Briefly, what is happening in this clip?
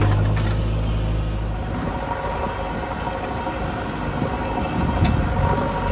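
Diesel engine of a JCB 3DX backhoe loader running under hydraulic load while the backhoe digs and tips soil into a tractor trolley.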